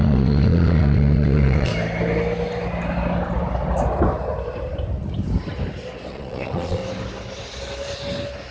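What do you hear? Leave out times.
Vehicle engine running.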